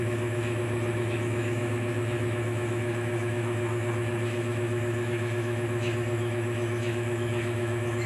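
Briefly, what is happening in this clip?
A steady low hum with a constant pitch, with a few faint ticks over it.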